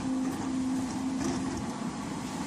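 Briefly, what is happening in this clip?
Hidromek HMK300LC-3 crawler excavator's diesel engine running steadily under working load while digging.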